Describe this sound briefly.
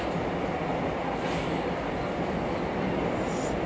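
Bucharest metro train running, heard from inside the passenger car.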